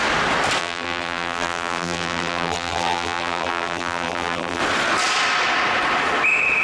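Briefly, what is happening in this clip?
Ice hockey rink sound: a steady wash of skates scraping and carving the ice.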